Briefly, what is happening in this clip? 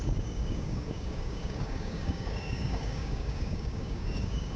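Passenger train coaches running on the track, heard from a coach window: a steady rumble of wheels on rails with intermittent high-pitched wheel squeal as the train rounds a curve.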